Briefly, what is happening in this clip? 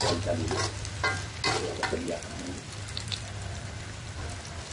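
Small dried anchovies frying in hot oil in a metal wok, sizzling steadily, while a metal spatula stirs and tosses them, scraping and clicking against the pan at irregular moments.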